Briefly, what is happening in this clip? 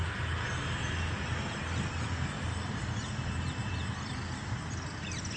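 Morning birdsong.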